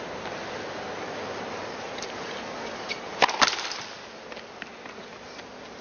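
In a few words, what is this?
tennis ball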